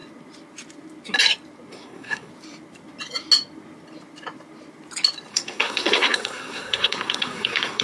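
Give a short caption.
Metal spoon tapping and scraping on a ceramic plate while avocado is spread on toast, in scattered light clinks.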